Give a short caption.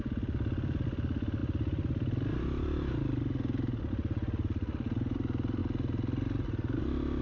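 Dirt bike engine running continuously on a trail ride, its pitch rising and falling several times as the throttle is opened and closed.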